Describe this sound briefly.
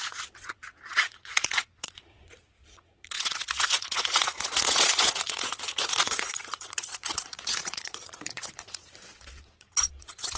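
Candy packaging being opened by hand: a small cardboard toy-and-candy box and its crinkly wrapping are rustled and torn. Two quick runs of sharp clicks come first.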